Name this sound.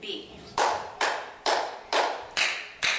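tap shoes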